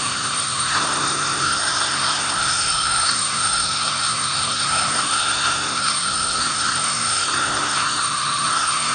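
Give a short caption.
High-speed air-turbine dental drill whining at a steady high pitch as it cuts a tooth for a crown, its pitch dipping slightly now and then, over a steady hiss of air and suction.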